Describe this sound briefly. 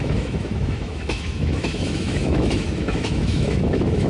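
Passenger coaches rolling past with wheels clattering over rail joints.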